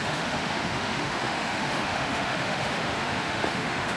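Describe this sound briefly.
Waterfall rushing: a steady, even hiss of falling water with no breaks.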